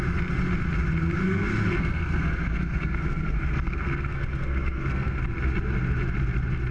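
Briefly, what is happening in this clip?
1995 Polaris Indy 500 snowmobile's two-stroke twin engine running under way, its pitch rising and falling a little with the throttle.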